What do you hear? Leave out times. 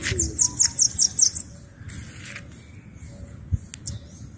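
Bananaquit (sibite) singing.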